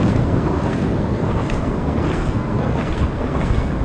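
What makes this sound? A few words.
ocean surf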